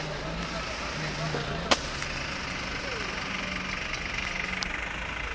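Steady motor-vehicle engine and road noise with a low hum, and one sharp click about one and a half seconds in.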